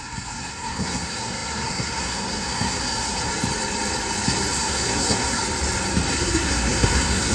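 GWR 4575 class 'Small Prairie' 2-6-2 tank locomotive No. 5526 approaching with its passenger train under steam, growing steadily louder as it draws near, with scattered sharp clicks over the running rumble.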